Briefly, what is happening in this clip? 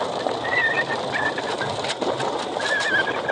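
A vehicle's engine running low and steady as it drives, with strong wind blowing and scattered knocks from the ride.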